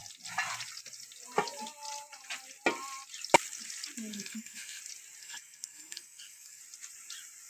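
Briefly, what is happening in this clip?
Sliced onions frying in oil in an aluminium pot, nearly browned, with a faint steady sizzle.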